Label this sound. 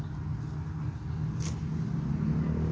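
vehicle engine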